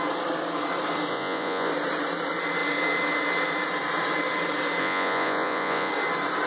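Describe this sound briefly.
Craftsman leaf blower running steadily at full speed, a loud rush of air with a steady high whine over it, blowing dust out of an open computer case.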